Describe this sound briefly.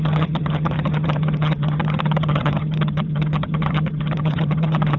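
Wind rushing and buffeting over a bike-mounted camera's microphone while cycling along a road, mixed with road and traffic noise and frequent rattling clicks from the mount.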